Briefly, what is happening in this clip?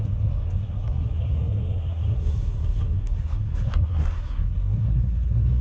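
Interior sound of a 1967 Plymouth Fury III on the move: a steady low engine rumble with road noise, heard from inside the cabin.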